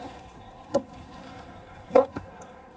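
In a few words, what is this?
beehive cover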